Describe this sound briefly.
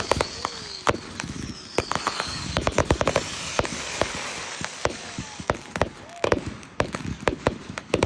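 Fireworks display going off: a rapid, irregular string of bangs and crackles from exploding shells.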